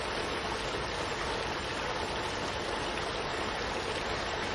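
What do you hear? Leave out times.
Waterfall: a steady, even rush of falling water that never changes.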